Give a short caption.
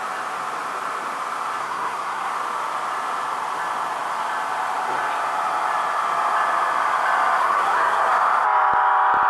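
Model diesel train running past at close range: a steady running noise that grows louder as the locomotives approach and pass.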